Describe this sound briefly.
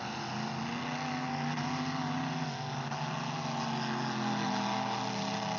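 Mud-bogging vehicle's engine running hard at high revs, its pitch rising and falling over and over as the throttle is worked.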